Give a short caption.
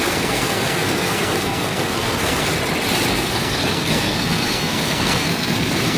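Heavy rain pounding on a moving car and its tyres hissing through standing water, a steady dense noise heard from inside the cabin.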